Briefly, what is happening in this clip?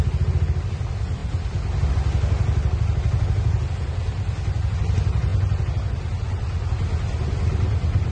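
Heavy rain and traffic wading through floodwater, an even hiss.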